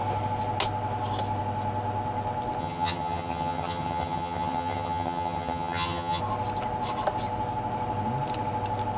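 Eating sounds: cutlery clicking against a glass bowl and a plate, and the chewing and sucking of chicken feet, with a sharp click about half a second in, over a steady hum.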